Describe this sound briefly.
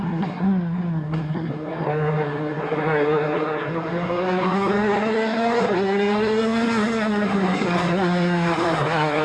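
Lancia Delta Evo E1 hillclimb race car engine accelerating hard, revving high and dropping back through quick gear changes as the car passes and fades away.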